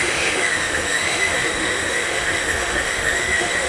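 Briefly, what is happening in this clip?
Hamilton Beach electric hand mixer running steadily as its beaters whip thick brownie batter in a glass bowl.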